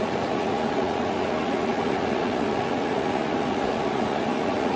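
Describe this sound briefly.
Steady background noise: an even hiss and hum with a few faint steady tones that do not change.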